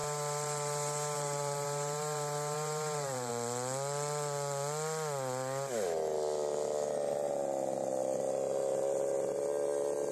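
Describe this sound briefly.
Gasoline chainsaw on an Alaskan mill ripping lengthwise through a log under load, its engine pitch wavering and dipping briefly as the chain bogs in the cut.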